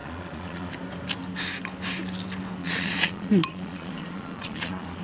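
Close-up eating sounds: chewing and sucking on braised pork trotter, with a few louder sucking noises around the middle and light clicks of chopsticks against the bowl, over a steady low hum.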